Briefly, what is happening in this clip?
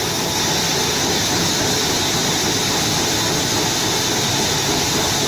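Large log bandsaw running, a loud, steady mechanical noise with a strong high-pitched hiss that never lets up.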